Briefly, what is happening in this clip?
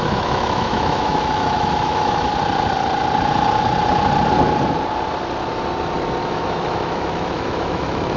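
Go-kart engine running hard from the driver's seat.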